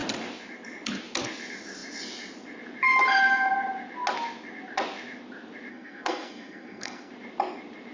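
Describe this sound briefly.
Computer keyboard and mouse clicks: scattered single clicks.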